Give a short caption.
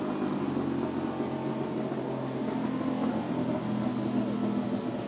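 Turbocharged 5.3-litre LS V8 running at a steady speed on a chassis dyno, a constant drone that neither rises nor falls.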